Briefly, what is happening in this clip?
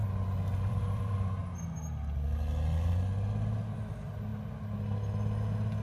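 Caterpillar D6R XL bulldozer's diesel engine running steadily with a deep note.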